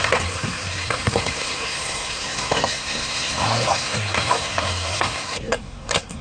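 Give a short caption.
Chopped garlic and shallots sizzling in hot oil in a stainless steel pan on a portable gas stove, while a wooden spatula stirs them with many sharp clicks and scrapes against the pan.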